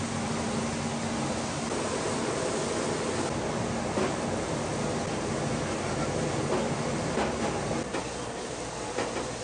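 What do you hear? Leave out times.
Kitchen work: frequent clinks and knocks of utensils and dishes over a steady low hum.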